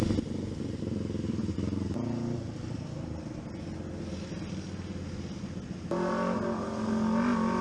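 Motorcycle engines running. About five and a half seconds in, a nearer engine comes in with a steady, even note that rises slightly.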